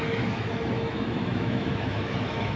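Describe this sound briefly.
Heavy diesel truck engine running as a wireline logging truck pulls away down the road, mixed with the noise of a passing car and motorbikes.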